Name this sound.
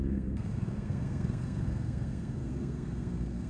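motorcycle engine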